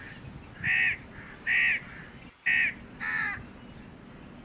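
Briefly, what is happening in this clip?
Crows cawing.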